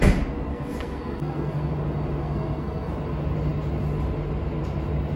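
Steady low machine hum, with a steady low tone joining it after about a second and a half. One sharp knock comes shortly after the start.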